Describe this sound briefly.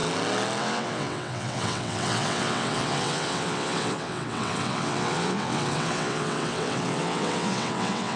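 Several demolition derby car engines revving hard at once, their pitches rising and falling over one another, over a steady haze of engine and tyre noise.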